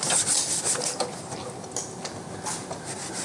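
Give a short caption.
Detailing brush scrubbing wet engine-bay plastic.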